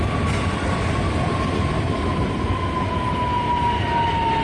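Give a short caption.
CPTM suburban electric multiple-unit train running close by over a rumble of wheels on rail, its motors whining in several glides that fall in pitch.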